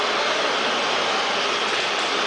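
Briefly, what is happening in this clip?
Automatic powder bag-packing machine and the surrounding factory machinery running: a loud, steady noise with a few faint sharp clicks from the mechanism.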